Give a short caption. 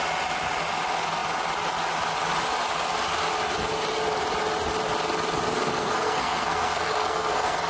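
Four-wheel-drive jeep driving along a rough dirt track: steady engine and road noise.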